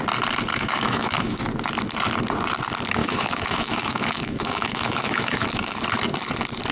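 Small clear plastic bead bag crinkling as it is squeezed and shaken, with tiny plastic beads clicking as they drop into a plastic tray. It is a continuous crackle of fine clicks.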